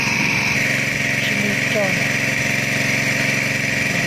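A small engine running steadily at idle, a constant low hum with a steady high hiss above it.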